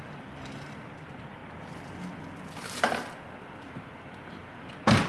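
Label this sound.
bang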